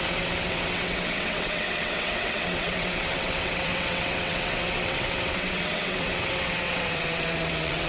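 Motorcycle engine running at a steady road speed under a loud, even rush of wind and road noise. The engine note sags slightly lower in the last couple of seconds as the bike eases off.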